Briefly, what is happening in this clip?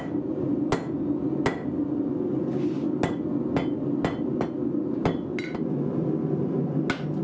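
Hand hammer striking a glowing hot steel block on an anvil.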